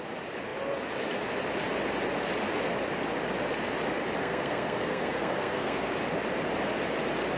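Flash floodwater rushing in a fast, steady torrent. It grows louder over the first couple of seconds, then holds.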